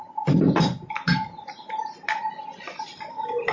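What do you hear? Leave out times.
Irregular metal clinks and knocks from a tool working a nut inside an alternator housing and the metal housing and stator being handled. A faint steady high tone runs underneath.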